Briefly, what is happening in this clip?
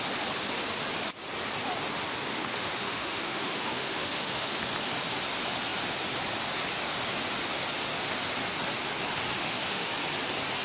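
Waterfall cascades rushing steadily over tiered rock steps.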